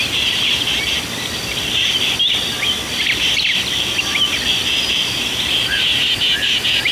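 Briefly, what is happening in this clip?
Birds and insects calling together.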